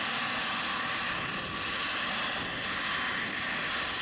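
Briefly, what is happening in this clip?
Boeing 777 freighter's twin GE90 jet engines running at taxi power: a steady rush with a high, steady whine.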